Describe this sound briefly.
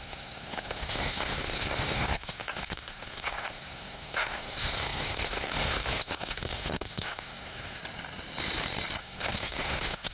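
Drill press boring through a mild steel plate with a stepped drill bit.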